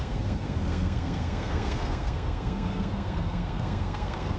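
Steady low rumble of wind buffeting the microphone, mixed with the wash of breaking surf.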